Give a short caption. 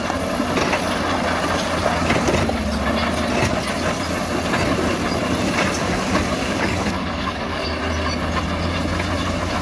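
Heavy diesel machinery running steadily: SHACMAN dump trucks and a wheel loader working, with a few short knocks and clatter over it.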